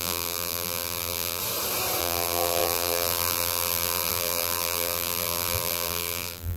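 Boa constrictor hissing: a long, steady hiss that stops suddenly near the end. It is the warning of an agitated, defensive snake.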